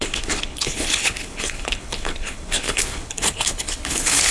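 Close-miked crinkling and rustling: a run of soft, irregular crackles and taps, with a soft hiss near the end.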